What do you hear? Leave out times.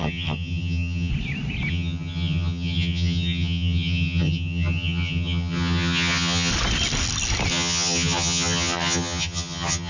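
Spinning reel being cranked and a rod cast from a fishing kayak, with scattered clicks and a high warbling chirping in the background.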